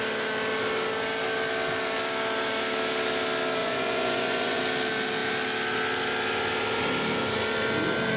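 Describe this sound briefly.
JR Airskipper 90 radio-controlled helicopter's glow engine and rotor running at high revs.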